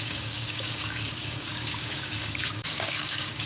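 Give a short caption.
Tap water running into a sink over boiled pork bones in a plastic colander as they are rinsed by hand, with a few sharp knocks.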